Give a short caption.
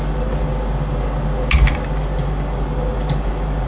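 About eight sparse clicks of a computer mouse and keyboard as a menu is opened and an entry chosen.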